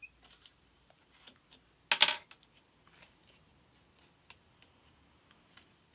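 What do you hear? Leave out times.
Scattered light clicks and taps of hands working the sandpaper clamps on a sanding drum.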